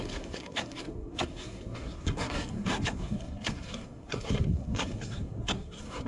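Hand-forged steel ice chisel on a wooden pole being driven into lake ice, a sharp chop about every two-thirds of a second, about a dozen strikes as the hole is cut.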